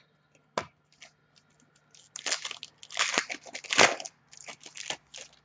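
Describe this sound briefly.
Trading cards being handled by hand: cards slid, flicked and shuffled against one another.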